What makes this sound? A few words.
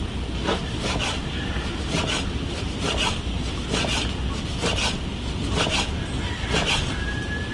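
kitchen utensils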